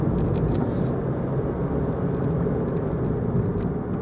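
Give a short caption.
Steady in-cabin road noise of a car being driven: engine and tyre rumble heard from inside the car.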